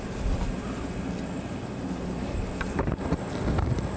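CO2 laser engraver running: a steady rushing machine noise with a low rumble underneath and a few faint knocks.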